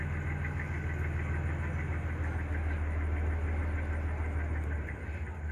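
Tour boat's engine running with a steady low drone, its loudness dipping briefly a few times near the end.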